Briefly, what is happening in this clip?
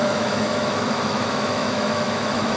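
Milling machine spindle running with a drill bit boring into an aluminium part held in a vise.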